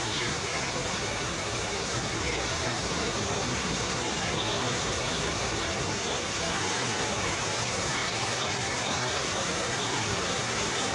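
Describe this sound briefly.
Outdoor fountain water splashing steadily: rows of wall spouts arcing into a channel and water tumbling down a stepped cascade make an even rushing hiss. Faint, short high chirps sound here and there over it.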